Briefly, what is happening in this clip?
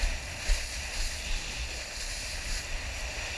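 Wind buffeting a body-mounted action camera's microphone while a kiteboard planes across choppy sea, with water hissing and slapping under the board.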